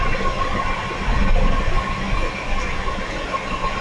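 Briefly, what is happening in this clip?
Computer keyboard keystrokes.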